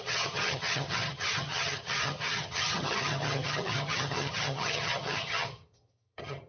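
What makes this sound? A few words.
handsaw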